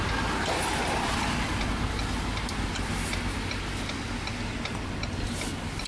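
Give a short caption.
Car engine and road noise heard from inside the cabin as it drives slowly.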